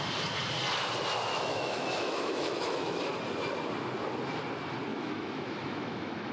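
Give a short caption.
Airbus A320-family twin-jet taking off and climbing away at takeoff thrust: a steady jet roar with a high engine whine that slowly falls in pitch as the aircraft passes.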